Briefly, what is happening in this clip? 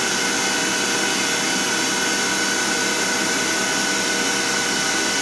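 CNC lathe running, its spindle turning the chuck while the tool turret feeds slowly toward the workpiece: a steady machine hum with several steady tones.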